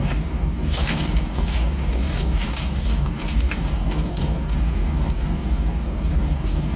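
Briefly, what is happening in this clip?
Metal jewelry chains and bracelets jingling and clicking as they are handled and sorted, with scattered light clinks over a steady low hum.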